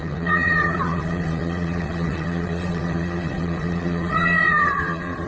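Bengal cat meowing twice, a short call about half a second in and a longer, slightly falling one about four and a half seconds in, over a steady low hum.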